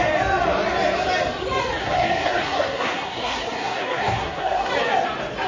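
Crowd of boxing spectators talking and shouting over one another, many voices at once, in a large echoing hall.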